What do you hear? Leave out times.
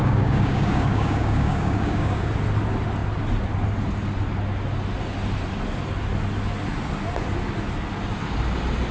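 Passing road traffic.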